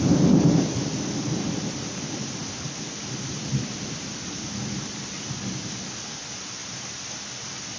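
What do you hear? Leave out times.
Steady hiss of a heavy rain downpour, with thunder rumbling low.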